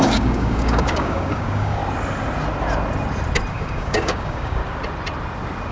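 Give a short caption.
A road vehicle passing by.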